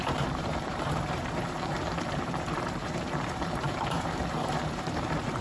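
A pot of chicken and flat-bean curry simmering on a gas stove: a steady bubbling hiss with small crackling pops. A single sharp click about three and a half seconds in.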